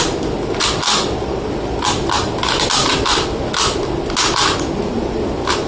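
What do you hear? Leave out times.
A 3x3 Rubik's cube being turned by hand during a solve: its plastic layers click as they turn, in irregular runs of quick clicks with short pauses between.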